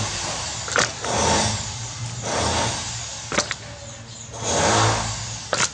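Dead snakes dropped into a plastic basin, landing with a few sharp wet slaps, over a steady low background noise that swells and fades several times.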